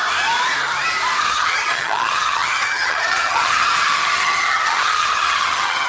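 A group of children shouting and screaming together, loud and unbroken, many voices overlapping.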